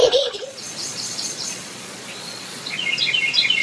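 Bird chirping: a quick run of short high notes about a second in, then a longer run of rapid chirps from about three seconds, over faint hiss. A loud pitched sound from the previous clip trails off at the very start.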